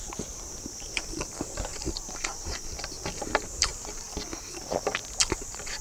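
A person eating rice and roasted chicken with his fingers: chewing with many irregular small wet clicks and taps of fingers scooping in the pan. A steady high-pitched hiss runs behind.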